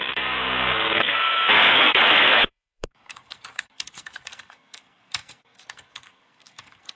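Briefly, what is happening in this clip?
Dial-up modem connecting.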